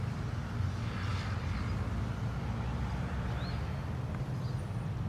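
Steady low outdoor rumble with a few faint, short, high chirps scattered through it.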